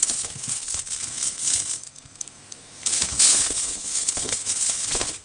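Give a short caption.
Fabric cat tunnel crinkling and rustling in irregular bursts as a miniature dachshund puppy bites, tugs and pushes into it.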